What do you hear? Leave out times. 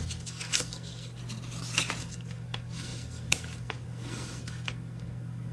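Bone folder rubbing along folds in cardstock to crease them firmly, in short scraping strokes with scattered sharp clicks and taps of the folder and card against the cutting mat.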